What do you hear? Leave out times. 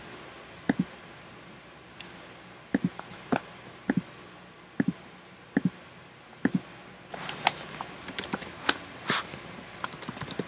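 Typing on a laptop keyboard: scattered single keystrokes and clicks.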